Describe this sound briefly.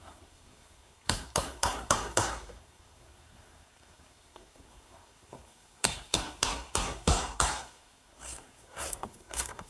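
Ratchet wrench tightening bolts through a wooden swing frame.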